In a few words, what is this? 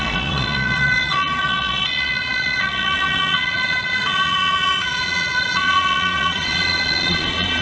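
ambulance siren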